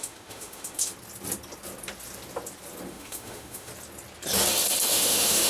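Water from an RV's handheld shower head, running thinly with small irregular splashes, then a loud, steady spray starting about four seconds in, as the shower line is purged of air.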